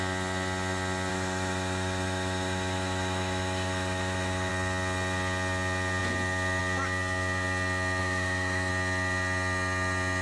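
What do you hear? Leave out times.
A steady electrical hum throughout.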